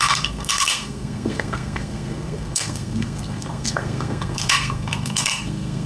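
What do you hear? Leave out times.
Snow crab leg shells cracking and snapping as they are broken apart by hand.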